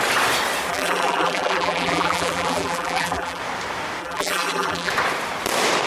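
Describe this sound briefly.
Aerial fireworks fired close by, shot after shot.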